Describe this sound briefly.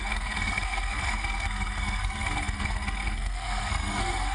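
2009 BMW R1200GS Adventure's boxer-twin engine running as the motorcycle climbs a rough wooded trail, heard from a bike-mounted camera with a steady low rumble of wind and vibration on the microphone.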